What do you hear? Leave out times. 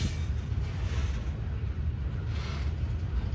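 Freight train of high-cube boxcars rolling past close by: a steady low rumble of steel wheels on rail, with a few clacks.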